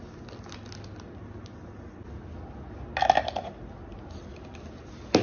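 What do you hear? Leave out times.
Small handling sounds of topping up a small glass jar with turmeric.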